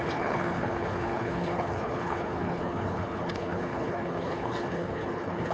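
Small engine of an ultralight aircraft droning steadily, with a sharp click about three and a half seconds in and another near the end.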